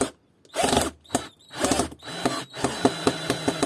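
A Parkside PBSA 12 12-volt cordless drill/driver drives a screw into a wooden block with a PZ2 bit. It runs in several short bursts, then a longer run near the end with a fast series of clicks, about seven a second.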